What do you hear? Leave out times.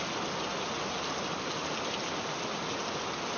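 Heavy rain falling steadily, a dense even patter of drops.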